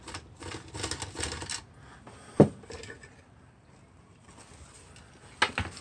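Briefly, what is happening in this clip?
A screwdriver and loose sheet-metal parts of a space heater being taken apart.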